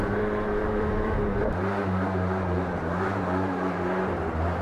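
Peugeot Kisbee scooter's small engine running steadily. The sound changes abruptly about 1.5 seconds in, and the engine keeps running.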